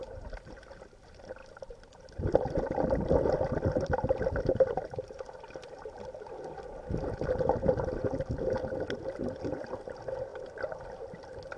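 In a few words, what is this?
water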